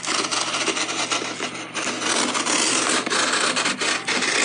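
Utility knife slicing along the taped seam of a cardboard box, a continuous scraping rasp, with a sharp click at the start and another near the end.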